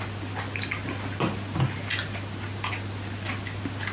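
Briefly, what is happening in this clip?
Noodle-soup eating sounds: metal forks and spoons clicking against ceramic bowls several times.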